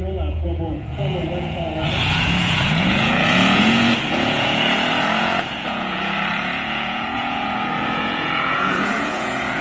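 A drag-racing car's engine accelerating hard down the strip, rising in pitch with a drop about three and a half seconds in, then running at a steady note.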